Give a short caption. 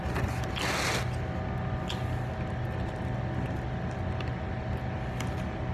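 A person chewing pizza with soft, scattered mouth clicks.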